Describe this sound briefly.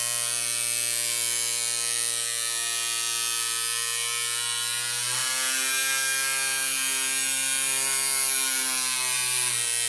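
PEQD-200E dot peen marking machine engraving a metal plate, its stylus pin hammering so fast that it makes a continuous buzz.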